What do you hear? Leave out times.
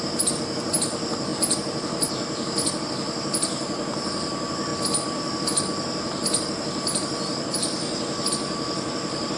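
Insects chirping.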